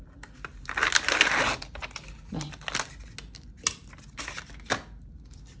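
Sterile paper-and-plastic peel pouch being pulled open by gloved hands: a rasping peel lasting under a second, then a few sharp clicks and crinkles of the packaging.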